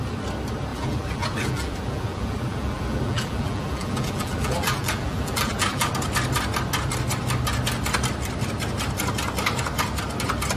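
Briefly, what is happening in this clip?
Steady machine hum, with bursts of rapid scraping and knocking as a scraper works dough paste off the metal hook and rim of a spiral dough mixer.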